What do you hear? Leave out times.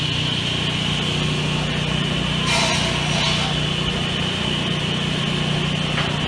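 Sawmill machinery running with a steady hum.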